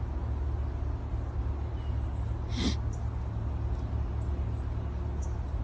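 A deer buck gives one short, sharp snort about three seconds in, over a steady low rumble.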